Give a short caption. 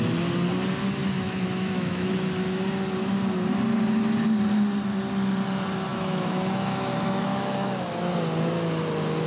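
New Holland light pro stock pulling tractor's 466-cubic-inch turbo diesel running flat out under load as it drags the weight-transfer sled, with a high whine over the engine note.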